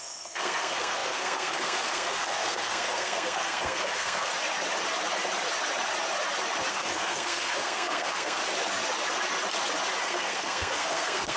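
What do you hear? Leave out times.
Insects trilling in one steady high tone.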